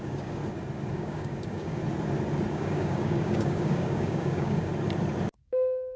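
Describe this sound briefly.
Engine and road noise from inside a moving vehicle, a steady hum.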